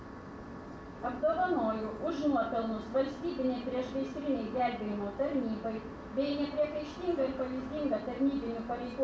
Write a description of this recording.
honouring firemen on Firefighter's Day